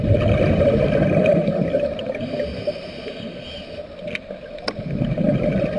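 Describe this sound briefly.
Scuba diver breathing through a regulator underwater: a hissing inhale.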